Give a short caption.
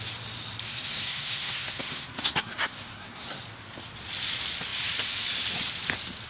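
Straw broom bristles scraping across a concrete driveway in irregular pushes and drags, a dry hissing rasp that comes and goes.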